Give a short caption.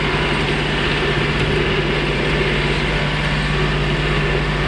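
John Deere 2032R compact tractor's diesel engine running steadily, a constant drone with little change in pitch or level.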